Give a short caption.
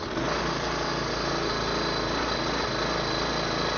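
Briggs & Stratton Quantum 6 hp single-cylinder four-stroke engine, converted to drive a Chrysler outboard's lower unit, running steadily at idle.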